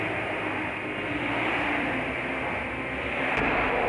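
Steady background din of a busy gym with one loud, heavy thud about three and a half seconds in.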